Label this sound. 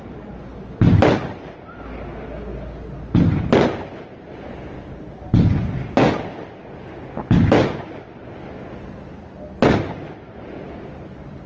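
fireworks cake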